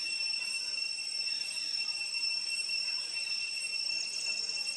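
Cicada chorus: a steady, high-pitched drone on two even tones, with a brief faint rapid chirping near the end.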